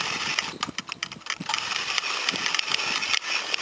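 Fishing reel being cranked against a hooked carp: a steady mechanical whirring with many quick clicks.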